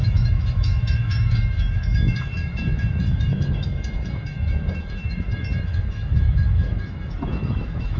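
A train moving on the yard tracks: a steady low rumble with several high, steady tones over it and a fast, even clicking.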